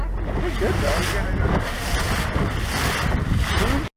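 Wind buffeting the microphone over a motorboat's engine running steadily, with water rushing past the moving boat.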